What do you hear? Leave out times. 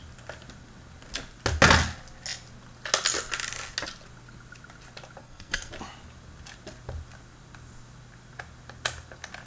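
A small precision screwdriver driving screws into the plastic shell of a Scribbler 2 robot: a run of small ticks and scrapes, with several louder sharp knocks as the plastic robot is handled on the wooden table.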